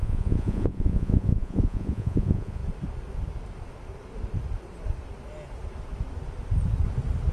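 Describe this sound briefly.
Wind buffeting the microphone.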